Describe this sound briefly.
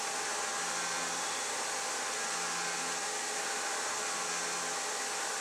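CNC mill spindle turning a 3/8-inch end mill at 5,000 RPM, boring out a hole in aluminium under flood coolant.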